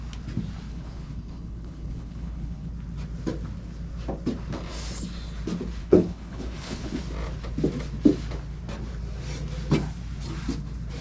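Low steady hum of a quiet indoor room, with scattered soft knocks and clicks a second or two apart, the sharpest about six and eight seconds in.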